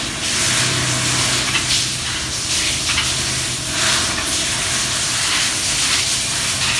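A steady hiss of ambient background noise over a faint low hum, with soft faint rustles now and then. Near the end a much louder hiss comes in.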